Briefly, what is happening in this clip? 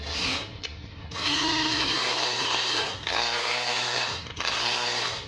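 National two-function cordless drill-driver's motor run on the trigger in about five separate bursts, each spinning up with a rising whine and stopping, at changing speeds as the trigger is squeezed harder or softer.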